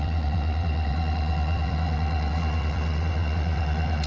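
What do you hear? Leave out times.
Diesel locomotives passing close by.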